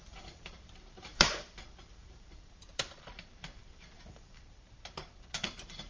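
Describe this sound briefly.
Scattered sharp clicks and knocks from the flaming Vulcan Safety Chef camp stove as it is handled.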